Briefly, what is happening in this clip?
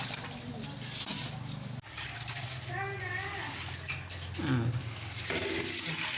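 Water sloshing and splashing in a steel bowl as live freshwater crabs are scrubbed by hand.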